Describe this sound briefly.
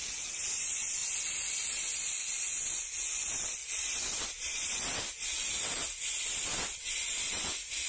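A 1200 W fog machine jetting fog.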